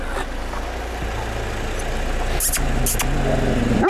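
A vehicle engine idling steadily, with a short dog bark near the end.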